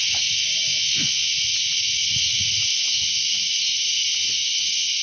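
A goat kid gives a short, quavering bleat at the very start, with a second brief call about half a second in, over a steady high-pitched hiss.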